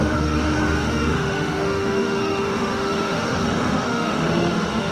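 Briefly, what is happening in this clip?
Royal commercial upright vacuum cleaner running steadily as it is pushed over wall-to-wall carpet, a loud whir of motor and rushing air with a few held tones. It is pre-vacuuming, pulling dry soil out of the carpet before cleaning.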